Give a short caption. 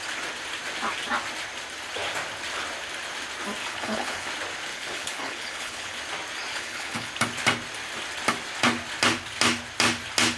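Light knocks of wooden slats being set onto a wooden shelf frame.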